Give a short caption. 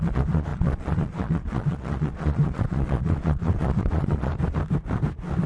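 Fingertips scratching fast and hard on a foam microphone windscreen, right against the mic.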